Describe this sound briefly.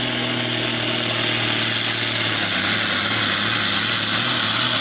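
Diesel engine of a hot farm class pulling tractor running at full throttle under the load of a weight-transfer sled, its note wavering and sagging lower as it lugs down. It grows louder as the tractor comes close.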